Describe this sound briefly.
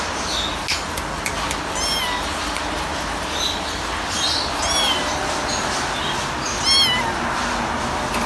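Kittens mewing in short high squeaks.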